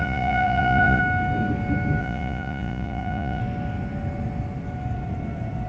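Outdoor civil-defense tornado warning siren holding a steady wailing tone, loudest in the first second or two, then fading somewhat. A low rumbling noise runs underneath.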